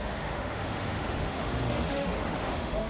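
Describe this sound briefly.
A steady low engine rumble, like a motor idling, under a general din of people chatting in the background.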